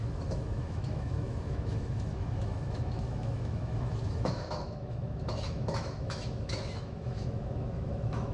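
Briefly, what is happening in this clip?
Metal cookware and utensils clanking and scraping in a restaurant kitchen, with many sharp clinks at irregular intervals over a steady low background noise.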